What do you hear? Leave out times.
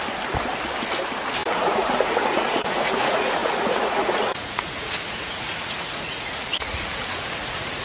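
Shallow rocky creek water running: a steady rushing hiss that steps up and down in level a few times.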